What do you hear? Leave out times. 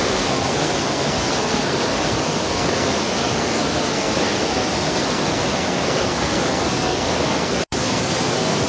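Steady rushing of a 12-metre, two-tier mountain waterfall: falling water crashing onto rock.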